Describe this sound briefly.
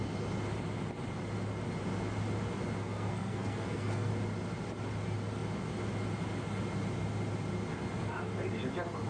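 Cabin noise inside a Boeing 777-200 airliner taxiing to the runway.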